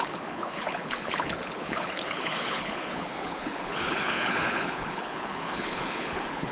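Trout creek water rushing steadily, with a few sharp clicks near the start.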